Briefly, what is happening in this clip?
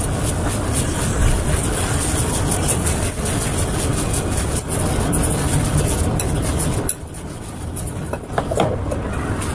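A wire balloon whisk stirring flour and a thick yeast starter in a glass mixing bowl: a steady scraping rustle with scattered clinks of the wires against the glass.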